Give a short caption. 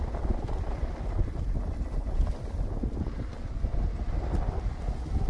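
Wind buffeting the camera microphone during a fast e-mountain bike ride, over the steady rumble of knobby tyres on a dirt and gravel road. It runs without a break and is loud.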